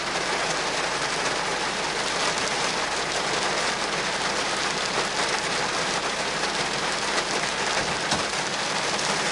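Steady, loud rushing noise with a low, even hum beneath it, inside a car cabin.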